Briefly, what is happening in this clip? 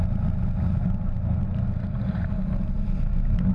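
Can-Am quad bike's engine running under way on a wet, rocky trail: a dense, steady low rumble with scattered knocks from the ride.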